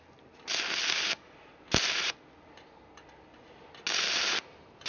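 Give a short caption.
Stick (arc) welding with a 3.2 mm electrode run off a 36-volt car-battery bank, drawing about 150 to 180 amps. A few light taps and scratches strike the arc.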